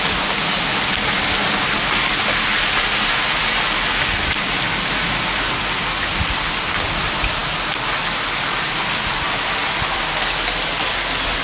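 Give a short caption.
Steady rain falling, a constant hiss with scattered sharper clicks of single drops hitting close by.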